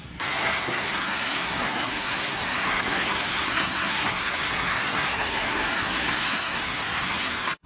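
Loud, steady rush of water from a rain-swollen mountain stream, coming in suddenly just after the start and cutting off abruptly near the end.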